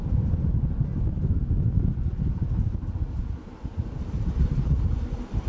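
Tram running along its route, heard from on board: a loud, uneven low rumble with a faint steady hum above it.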